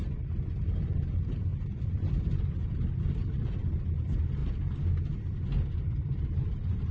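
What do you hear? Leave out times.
Strong wind ahead of a sandstorm buffeting the phone's microphone.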